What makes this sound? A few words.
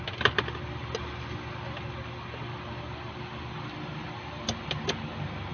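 wire stripper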